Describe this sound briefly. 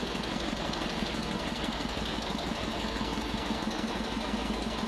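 Single-cylinder Listeroid diesel engine started on a crude oil and kerosene fuel blend: a short rising whine as it is spun over.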